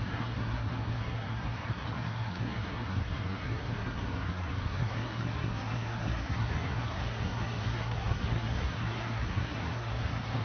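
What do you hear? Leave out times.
Steady rain on a city street with traffic passing on the wet road: an even hiss of rain and tyres over a constant low hum.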